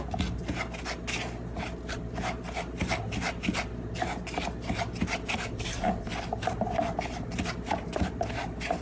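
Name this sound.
spatula stirring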